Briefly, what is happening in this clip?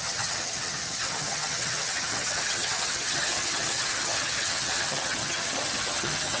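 Water rolling over the dished top edge of an artificial rock waterfall and falling into the pool below.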